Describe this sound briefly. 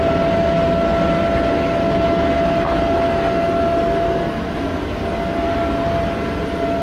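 A bounce house's electric inflator blower starting up.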